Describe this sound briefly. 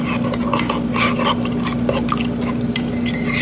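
Spoon stirring hot chocolate in a ceramic mug, scraping round and clinking repeatedly against the sides.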